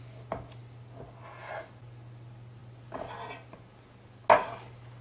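Chef's knife chopping raw fish on a wooden cutting board: irregular knocks and scrapes of the blade against the board, the sharpest about four seconds in. A steady low hum runs underneath.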